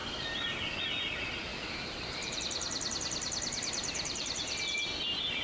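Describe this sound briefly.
Dawn songbird chorus.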